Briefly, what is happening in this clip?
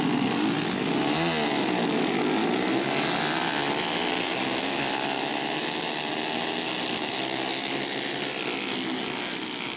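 Several small motorcycle engines revving hard as the bikes race past, their pitch rising and falling as each one goes by, over a steady engine buzz.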